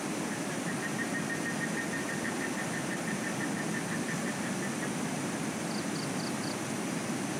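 Night outdoor ambience: a steady rushing noise like running water or wind. A fast high trill starts about half a second in and runs for about four seconds, and four short higher chirps follow a little later.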